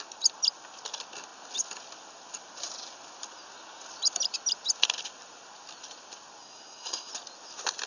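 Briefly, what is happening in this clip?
Great tits pecking at peanuts through a mesh net feeder.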